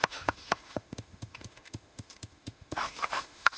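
Sharp, irregular clicks and knocks as cauliflower florets are washed by hand in a steel bowl. About two and a half seconds in, this gives way to a rough, rhythmic scraping of garlic being ground on a stone slab with a stone roller.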